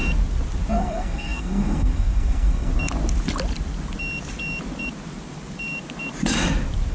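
A hooked zander splashing at the surface of the lake while being played on the rod, with splashes at the start and about two-thirds of the way through, over a low rumble. A few short high beeps sound in the middle.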